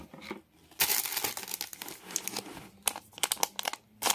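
Foil sachet of a screen-cleaning wipe crinkling as it is handled and torn open, with a dense run of sharp crackles in the last second and a half.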